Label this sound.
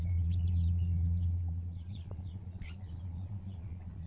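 birds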